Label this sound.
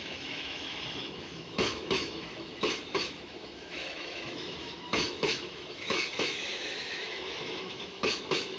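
freight train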